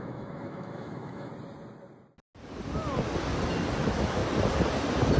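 A steady rushing noise that fades out to a brief silence midway. Then loud tornado wind driving heavy rain sets in, growing louder, with gusts buffeting the microphone.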